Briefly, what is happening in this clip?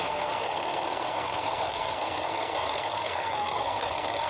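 Drag race car engines idling loudly and steadily as the cars roll toward the starting line; the tone shifts a few times.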